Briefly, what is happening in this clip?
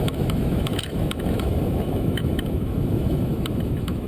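Wind rushing hard over the wing-mounted camera's microphone as a hang glider flies, a loud steady buzzing noise likened to a mosquito.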